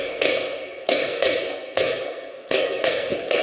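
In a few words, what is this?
paintball marker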